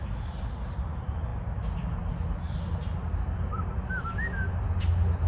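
Outdoor ambience: a low, steady rumble that grows louder toward the end, with a few short, quick bird chirps about three and a half seconds in.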